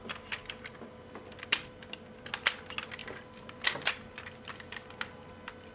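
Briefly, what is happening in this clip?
Transformers G1 Sixshot toy being handled and transformed: its parts and joints click and clack irregularly throughout.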